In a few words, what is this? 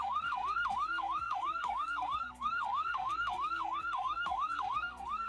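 siren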